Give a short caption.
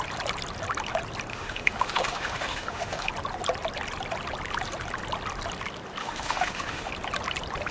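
Water of a small rocky waterfall and stream splashing and trickling over boulders in a steady, unbroken rush.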